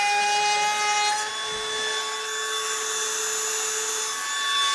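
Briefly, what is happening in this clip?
Einhell TP-RO 18 Li BL brushless cordless router at speed setting 6 (about 30,000 RPM) running with a steady high whine while it cuts a chamfer along an oak board.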